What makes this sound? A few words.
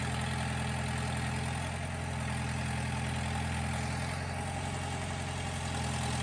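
engine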